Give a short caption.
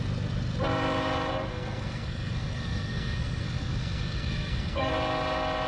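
Norfolk Southern freight locomotives passing with the air horn sounding the grade-crossing signal: two long blasts, one short and one long. Under the horn is the steady low rumble of the diesel locomotives and rolling cars.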